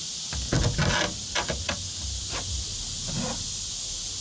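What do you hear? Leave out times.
Ulu-style knife cutting the heads off scaled bluegill on a plastic cutting board: irregular clusters of knocks and crunches as the blade goes through the backbone and strikes the board, over a steady high hiss.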